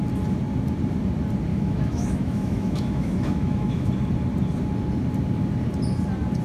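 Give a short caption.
Steady low rumble of store background noise, with a faint constant hum above it and a few light clicks.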